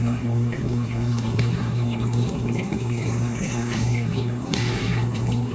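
Steady low hum with water trickling and dripping in a running aquarium.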